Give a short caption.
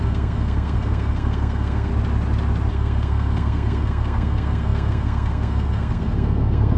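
Case IH tractor engine running steadily, heard from inside the cab.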